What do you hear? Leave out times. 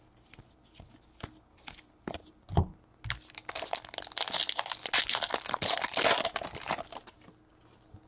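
Trading cards handled and flipped by hand, with light scattered clicks and taps of card on card.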